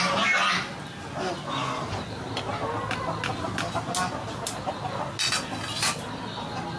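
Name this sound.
poultry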